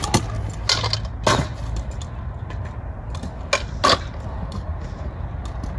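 Stunt scooter's wheels rolling on concrete with a low rumble. Four sharp clacks come as the scooter deck and wheels hit the concrete: two about half a second in and two more about three and a half seconds in, as the rider works the quarter pipe.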